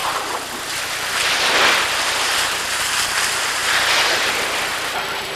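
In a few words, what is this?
water splashing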